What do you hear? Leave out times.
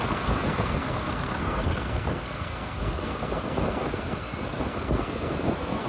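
Wind rushing over the microphone on a moving motorbike: a loud, steady rush with uneven low buffeting.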